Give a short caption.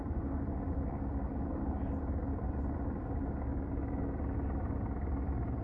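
A vehicle engine idling: a steady low rumble with a constant hum, unchanging throughout.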